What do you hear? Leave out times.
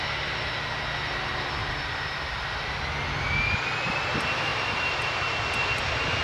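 Boeing 737's turbofan engines spooling up to takeoff power.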